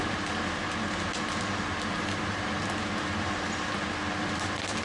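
Steady background hum and noise, with a few faint crackling clicks of gritty mineral cactus substrate as small cactus seedlings are pulled apart by hand.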